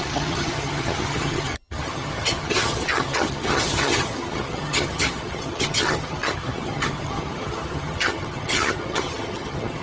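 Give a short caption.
A spatula stirring pork menudo stew in a metal frying pan, with scattered sharp clicks and taps of the spatula against the pan.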